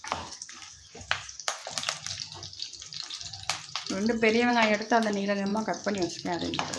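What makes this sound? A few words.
spatula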